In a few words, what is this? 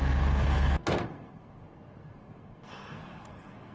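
car door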